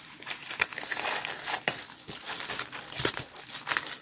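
Plastic packaging of a diamond painting kit crinkling and crackling as it is handled, with a few sharper crackles about two seconds in and past three seconds.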